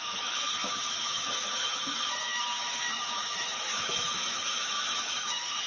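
Band sawmill running as a small sengon log is fed through the blade: a loud, steady hiss with a few thin high whining tones held throughout.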